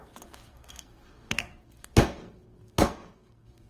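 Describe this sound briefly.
A 3-pound hammer striking a hardened-steel punch held against a steel bike-lock body: dozens of sharp metal-on-metal blows, each ringing briefly. The punch is being driven in beside the shackle to force the lock open.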